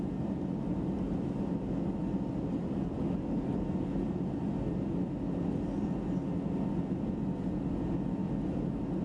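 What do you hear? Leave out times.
Steady cabin drone inside an Airbus A320neo airliner: a low engine and airflow rumble with a faint steady hum, holding even throughout.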